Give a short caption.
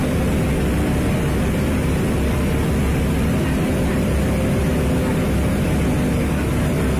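Loud, steady roar of heavy engines under a constant rushing hiss: firefighting pumps running and water cannons spraying onto a burning tanker.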